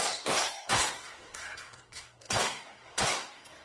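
Open-division 9mm major race pistol firing a quick string of three shots, then two more after a pause of a bit over a second. Steel targets ring after the hits.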